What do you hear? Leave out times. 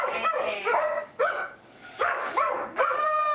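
A dog howling along in long wavering howls with yips, head raised, in several stretches with short breaks. Under it, held notes from a harmonica played alongside as the dog's 'sing' trick.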